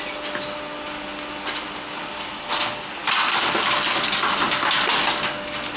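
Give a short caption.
Passenger lift car with a steady hum.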